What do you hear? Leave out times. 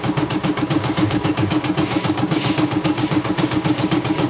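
CNY E960 portable computerized embroidery machine stitching a design, its needle running in a fast, steady rhythm.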